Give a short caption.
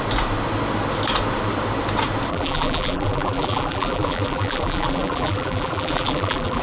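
Computer keyboard keys being tapped irregularly, with scattered single clicks, over a faint steady low hum.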